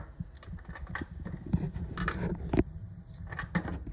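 Scattered light clicks and knocks of small metal parts being handled and fitted around an industrial sewing machine's feed dog and needle plate, over a low steady hum. The sharpest knocks come about two to three seconds in.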